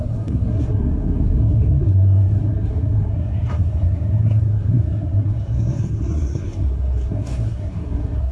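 Intercity coach bus engine and road rumble heard from inside the passenger cabin as the bus pulls out, with a faint whine slowly falling in pitch.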